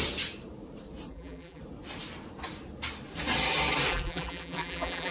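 Kitchen sink tap running, shut off about half a second in, followed by quiet handling clicks and a short, louder rushing noise about three and a half seconds in.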